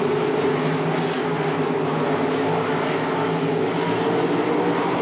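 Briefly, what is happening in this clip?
A field of 305 sprint cars racing, their 305-cubic-inch V8 engines running together in a loud, continuous drone, with the engines' pitches wavering up and down throughout.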